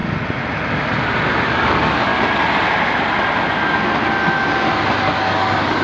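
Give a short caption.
An Auckland AM-class electric multiple unit passes close, wheel and rail noise swelling with a whine of a few steady tones over it.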